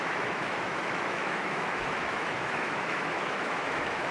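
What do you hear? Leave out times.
Audience applauding steadily after an organ performance.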